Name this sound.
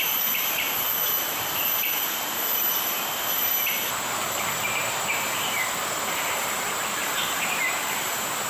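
insects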